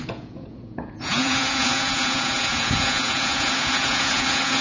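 Cordless drill spinning a rotary burr bit against the guide slug of a corkscrew wine opener, grinding out the hole so the auger fits through. The drill is briefly stopped at first, then starts again about a second in and runs steadily.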